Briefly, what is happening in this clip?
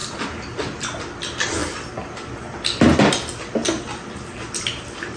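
Tableware sounds during a meal: spoons clicking and scraping against a stainless steel mixing bowl and small ceramic bowls in scattered short knocks.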